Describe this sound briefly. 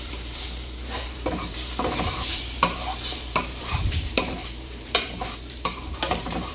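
Earlywood flat-edged wooden spatula stirring and scraping scrambled eggs across a nonstick pan, with irregular scrapes and light taps of the wood on the pan, over a faint sizzle of the eggs frying.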